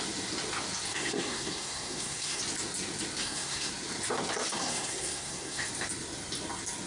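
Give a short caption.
Chicken 65 pieces frying in shallow oil in a non-stick pan: a steady sizzle with small crackles.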